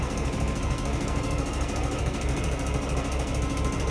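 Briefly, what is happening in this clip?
EMD 567 two-stroke diesel engine running at idle with its top covers open, the rocker arms and valve gear clattering in a fast, even rhythm.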